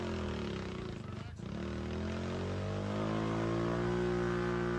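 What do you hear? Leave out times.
Engine of a lifted Honda Fourtrax mud ATV running under load as it crawls through deep mud. The revs dip sharply and climb back several times, otherwise holding steady.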